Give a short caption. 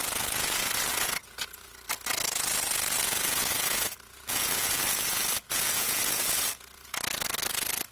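Lathe tool rough-turning a large, irregular green-wood log.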